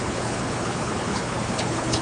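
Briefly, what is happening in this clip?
Cat eating grilled cheese off a paper plate: small, irregular wet clicks of chewing and licking, over a steady low hum.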